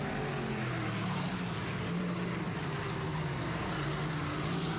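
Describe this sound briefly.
A pack of dirt-track race cars running around the oval together, their engines droning loudly with a pitch that wavers and shifts as the cars pass and go away.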